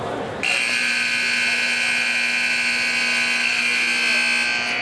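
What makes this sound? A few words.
scoreboard buzzer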